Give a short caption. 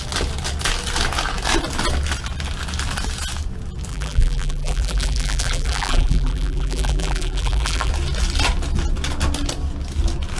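Trading-card pack wrappers crinkling and tearing open as cards are handled, in many short irregular crackles, over a faint steady low hum.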